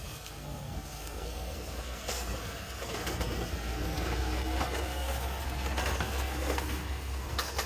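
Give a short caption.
Tractor engine running as it pulls a grain cart past.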